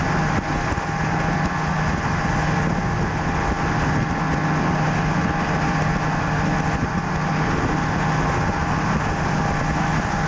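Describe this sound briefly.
Mercury Optimax 200 HP outboard, a two-stroke direct-injection V6, running steadily at cruising speed as the bass boat planes across the lake, with wind rushing past.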